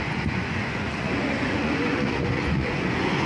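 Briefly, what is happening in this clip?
South Western Railway Class 444 Desiro electric multiple unit accelerating away from the platform: the rumble of wheels on rail with traction-motor whine rising in pitch.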